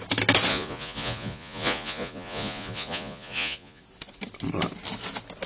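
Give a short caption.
Utility-knife blade slitting packing tape on a cardboard shipping box, with scraping, tapping and rustling of cardboard as the box is turned and its flaps opened. The sharp clicks and scrapes come in spells.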